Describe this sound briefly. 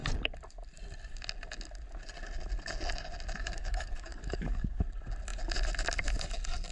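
Underwater sound around a free diver's camera.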